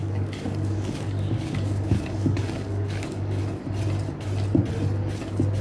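Wire whisk stirring thick cake batter in a stainless steel bowl: a scraping swish with each stroke, about two to three strokes a second, and the wires clinking against the bowl now and then, one clink louder near the end.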